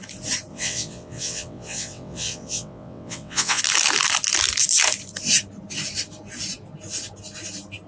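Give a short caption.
Packaging opened by hand: repeated bursts of plastic wrap and foil trading-card booster packs being cut, torn and crinkled, with quieter short clicks of cards being handled between the bursts.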